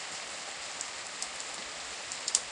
Soft rain falling in my garden.
night, rain, soft